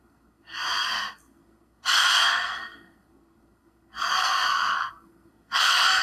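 A woman breathing deliberately and audibly close to the microphone: four slow breaths, each about a second long, with short pauses between them, as in two in-and-out breath cycles.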